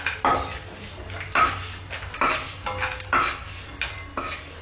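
A metal spoon scraping and clinking against a kadai as fried peanuts are scooped out of the hot oil, several strokes roughly a second apart.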